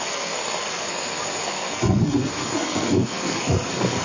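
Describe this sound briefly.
Heavy rain pouring steadily onto leaves and ground, a dense even hiss.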